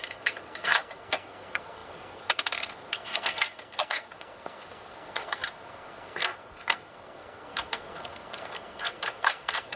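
Small metal hardware clinking and clicking against a solar panel's aluminium frame as a bolt and an aluminium adjustable mounting bracket are worked into the frame's edge, in irregular clusters of sharp clicks.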